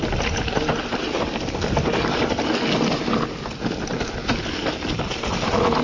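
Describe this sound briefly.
Mountain bike clattering over a rocky trail: tyres crunching and knocking on loose stones and the bike rattling, in a dense, unbroken run of knocks.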